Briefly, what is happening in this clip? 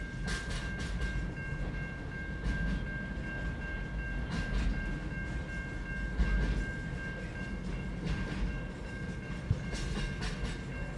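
Container wagons of a long freight train rolling past at speed: a steady rumble of steel wheels on rail with irregular clicks and clunks, over which a thin, steady high whine rings.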